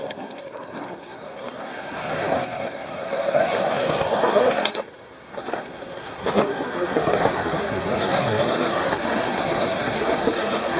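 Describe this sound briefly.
Longboard's urethane wheels rolling fast over smooth concrete: a steady rolling rush that swells and fades, and breaks off suddenly several times.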